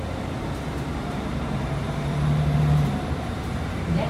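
Inside a Nova Bus LFS city bus under way: a steady low drone from the engine and road. An engine hum swells about halfway through, then drops back.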